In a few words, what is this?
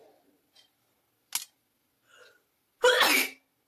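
sneeze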